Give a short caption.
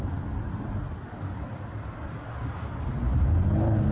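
Steady road traffic rumble.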